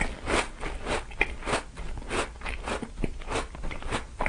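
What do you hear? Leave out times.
Close-miked chewing of chocolate cookies soaked in chocolate milk: a dense run of crunchy, crackly mouth clicks, steady throughout.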